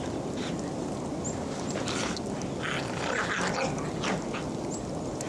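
Kelpies playing in deep snow, with a cluster of short, noisy dog sounds about two and a half seconds in over a steady background hiss.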